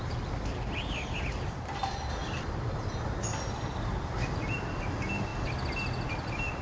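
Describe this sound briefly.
Small songbirds chirping, with short high notes repeated in bouts and now and then a rapid trill, over a steady hum of city traffic.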